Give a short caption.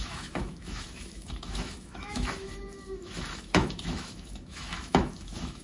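Plastic-gloved hands mixing chopped pork, chilies and onion dressed in hot mustard oil in a bowl by hand: wet, irregular squishing and rustling.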